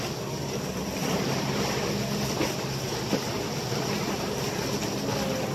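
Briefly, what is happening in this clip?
Sea water rushing past the bow of a sailing catamaran under way, with wind buffeting the microphone.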